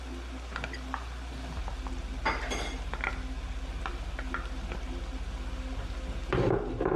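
Beef and onions sizzling steadily in a nonstick skillet while chopped scallions are tipped in from a bowl with a wooden spatula, giving a few light taps. Near the end the wooden spatula scrapes and stirs through the pan, louder than the rest.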